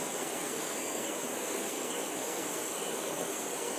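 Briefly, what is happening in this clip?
Waterfall plunging into a rock pool, a steady unbroken rush of falling water. A steady high-pitched cicada drone sits above it.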